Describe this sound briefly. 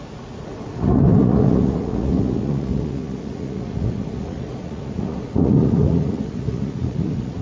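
Thunder: a low rumble builds.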